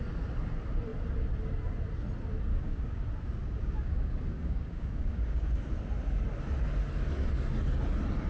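Busy city street traffic: a steady rumble of passing cars, with voices in the background.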